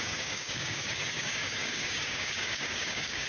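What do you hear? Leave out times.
Heavy rain falling steadily on a wet paved street and pavement, making an even, unbroken hiss.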